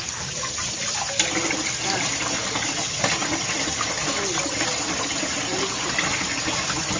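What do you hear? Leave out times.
A kitchen tap running steadily into a stainless steel sink basin while hands rub and rinse fish in the water, with small splashes and knocks.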